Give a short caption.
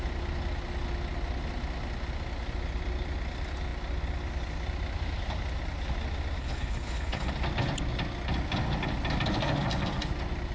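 Loaded Freightliner tandem dump truck's diesel engine idling.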